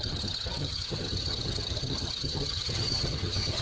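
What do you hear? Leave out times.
Battery-powered toy train engine running along plastic track.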